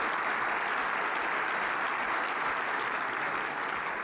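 Audience applauding, a dense wash of many hands clapping that begins to taper off near the end.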